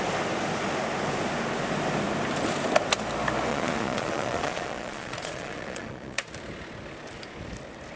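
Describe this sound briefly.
Jeep Cherokee's engine running under load as it drives through a water-filled rut.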